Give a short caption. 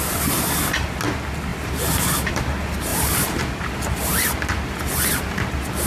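Nylon paracord strands being pulled through the loops of a knot weave: a string of soft swishing rubs, with a few small clicks and taps.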